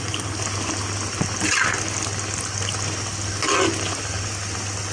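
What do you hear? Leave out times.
Coconut milk pouring into a hot wok of beef rendang.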